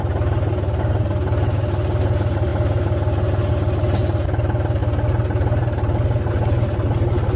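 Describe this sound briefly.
John Deere 5050D tractor's three-cylinder diesel engine running steadily as the tractor is driven.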